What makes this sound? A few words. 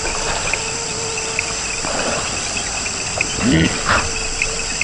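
hippopotamus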